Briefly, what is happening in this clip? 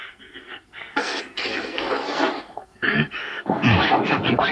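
Animal-like vocal noises in short broken bursts: grunts and gasps.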